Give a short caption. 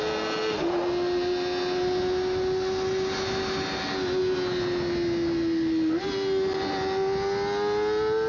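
Kawasaki ZX-25R's 250 cc inline-four running at high revs through an Akrapovic exhaust while cruising, its pitch climbing slowly between quick-shifter gear changes.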